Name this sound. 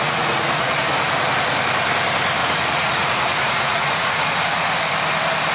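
motorcycle engine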